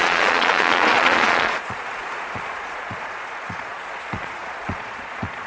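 Audience applause that cuts off abruptly about one and a half seconds in. It is followed by faint, steady footsteps on a wooden floor, a little under two steps a second.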